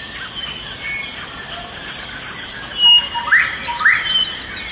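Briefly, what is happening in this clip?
Rainforest birds calling over and over with short sweeping whistles that come in clusters.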